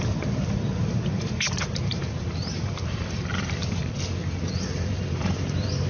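Outdoor ambience under a steady low hum, with one sharp click about one and a half seconds in. Three short rising chirps come in the second half.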